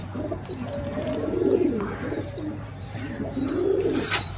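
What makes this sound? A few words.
pigeon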